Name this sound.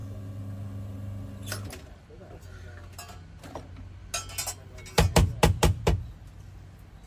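espresso machine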